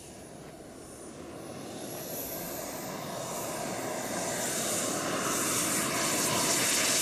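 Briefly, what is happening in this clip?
Kerosene-burning model jet turbine in an RC T-45 Goshawk at takeoff power.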